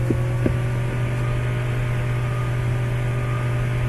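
Low steady electrical hum under faint hiss, with two faint clicks under a second in.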